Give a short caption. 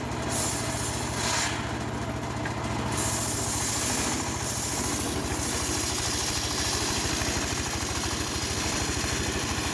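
Engine-driven circular sawmill running steadily, its blade ripping lengthwise through a sengon log with a continuous hissing rasp.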